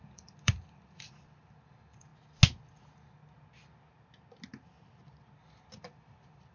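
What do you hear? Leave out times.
Plastic building bricks clicking and snapping together as pieces are pressed on by hand.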